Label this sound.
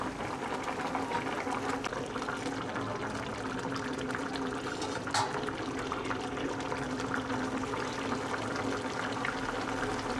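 cooking pot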